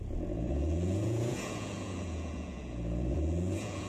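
Turbo-diesel 4x4 engine accelerating twice, its pitch rising on each pull and falling back between them, heard through a stainless steel snorkel air intake. A high hiss of air swells at the top of each pull.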